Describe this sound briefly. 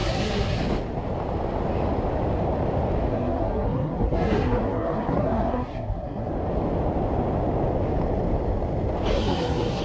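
Air rushing over a skydiver's camera microphone: a loud, steady rush of wind buffeting, with a few short hissing surges.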